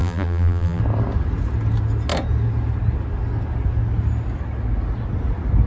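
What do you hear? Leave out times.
Steady low outdoor rumble of background noise.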